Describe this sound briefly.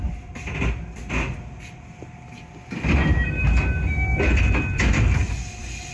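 A 221 series train's sliding doors closing, with a short run of chime tones and a loud knock as the doors shut, over the train's low steady hum.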